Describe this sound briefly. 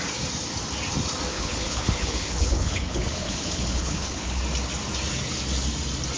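Kitchen tap running and splashing over a mesh range hood filter as it is rinsed in the sink.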